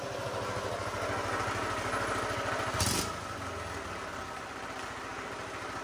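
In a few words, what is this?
motorcycle engine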